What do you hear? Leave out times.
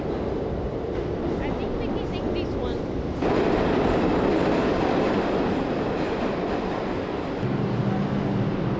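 New York City subway train in a station.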